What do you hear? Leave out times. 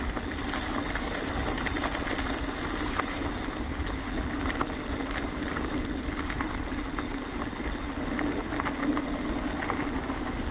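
Mountain bike rolling along a trail: tyre rumble over the ground with a steady hum and scattered rattling clicks from the bike.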